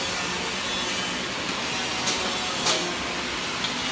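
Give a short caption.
Cleated sidewall conveyor belt of an inclined elevator, running and rubbing against its metal frame with a steady scraping noise.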